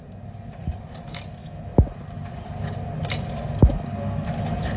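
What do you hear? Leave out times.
Coins being fed into a Nippon Signal push-button ticket machine.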